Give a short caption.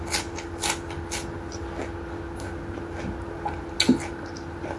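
Close-miked eating: wet chewing and slurping of saucy instant noodles.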